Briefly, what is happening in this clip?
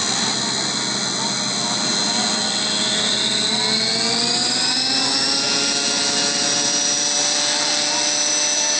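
Radio-controlled model helicopter spooling up.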